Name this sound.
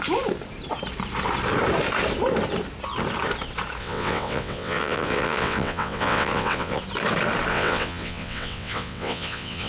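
chicken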